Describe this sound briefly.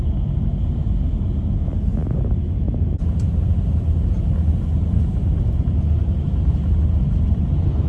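Steady low rumble of engine and road noise heard from inside a moving tour vehicle travelling at road speed.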